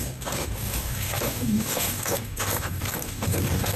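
Knife scraping the scales off a salted, sun-dried fish in an enamel basin: irregular scratchy scrapes and crackles, with a dull knock near the end.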